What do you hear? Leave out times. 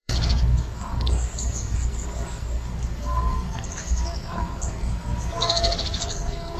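Small birds chirping and twittering in short high calls.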